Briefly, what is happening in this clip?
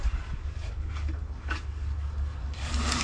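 Wooden batten being handled on a workbench: scattered knocks and scrapes of timber against timber and the bench.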